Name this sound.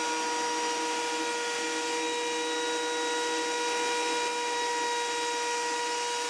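router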